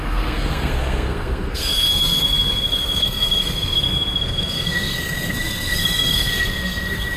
cologne, barbarossaplatz, bf verkehrsfluss roonstrasse - ring - cologne, barbarossaplatz, verkehrsfluss roonstrasse - ring 02
strassen- und bahnverkehr am stärksten befahrenen platz von köln - aufnahme: nachmittags
soundmap nrw: